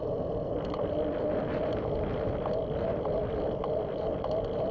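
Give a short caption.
Riding noise picked up by a bicycle-mounted camera: steady tyre rumble on pavement and wind on the microphone, with a few sharp clicks from bumps.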